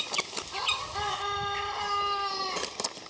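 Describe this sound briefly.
Edited collage of chicken sounds: a dense run of short clicks and clucks throughout.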